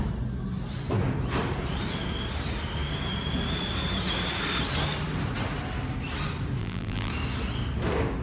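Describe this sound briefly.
Losi 22 SCT electric RC short course truck running laps.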